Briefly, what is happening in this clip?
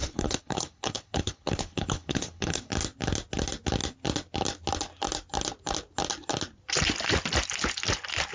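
Fingers tapping rapidly on a plastic shaker bottle, a fast, even patter of light taps.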